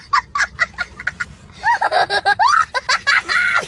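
A young boy laughing hard: a run of quick, short laughs, then higher squealing laughs that rise in pitch from about halfway through.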